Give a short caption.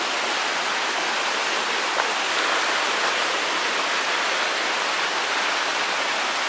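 Mountain stream rushing steadily over rocks, an even wash of water noise.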